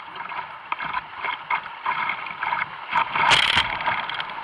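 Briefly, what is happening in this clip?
Kayak heading into a rapid on a flooded creek. Scattered sharp splashes and knocks from paddle strokes give way to a rush of whitewater that builds steadily.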